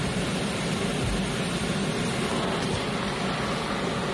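Thunderstorm downpour: heavy rain and gusting wind making a steady noise, with a brief low rumble or gust about a second in.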